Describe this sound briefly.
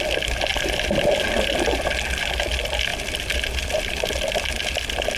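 Underwater sound of a coral reef heard from a camera in the water: a steady watery hiss with dense fine crackling, and irregular low swooshes of water moving past the camera.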